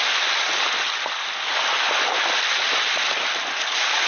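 Strong wind and choppy waves washing onto a rocky shore: a loud, steady rushing hiss.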